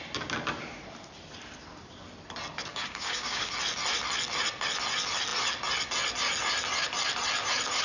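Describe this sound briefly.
Putty knife stirring and scraping a paste on a mixing board.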